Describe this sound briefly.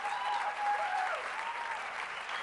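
Audience applauding.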